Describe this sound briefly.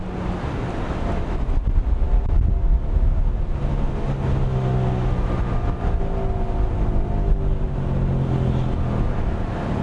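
Federal Signal 2001-130 electromechanical siren winding down, its tone falling slowly after the test, under heavy wind noise on the microphone.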